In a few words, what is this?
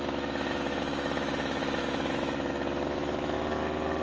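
brush cutter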